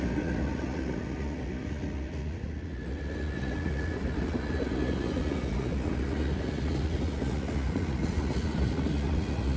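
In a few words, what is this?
freight train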